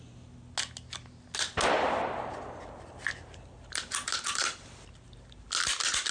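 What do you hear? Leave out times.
Metallic clicks and clacks of a Sig P365 pistol being handled and its slide worked to clear a stuck spent casing after a failure to extract. The clicks come in groups.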